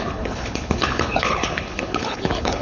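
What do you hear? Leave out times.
Pickleball paddles striking hard plastic pickleballs: a string of sharp pops at irregular intervals as rallies go on across several courts, with voices of players and onlookers in the background.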